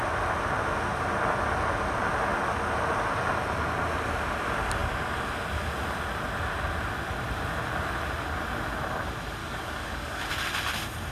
Sound effects > Vehicles
recorded on zoom h1n
car, skoda, vehicle